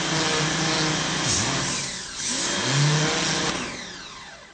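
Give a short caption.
Electric pressure washer running while spraying a rifle stock.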